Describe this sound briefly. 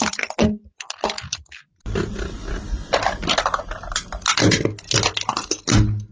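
Small battery-powered handheld plastic fans being crushed under a car tyre, their casings and blades cracking and crunching in clusters of sharp snaps.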